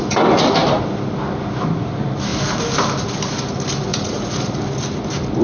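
Small iron rods in a magnetic field demonstrator rattling and clicking as two magnets are moved about on it, over the steady hum of an overhead projector. One loud knock comes about half a second in.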